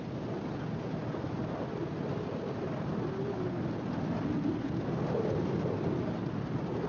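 Strong desert wind from a sandstorm, a steady low rumble with a faint wavering howl in the middle.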